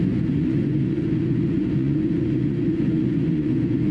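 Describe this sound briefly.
Cabin noise of a Boeing 787-8 taxiing, its GEnx engines at low taxi power: a steady hum made of several held tones over an even hiss.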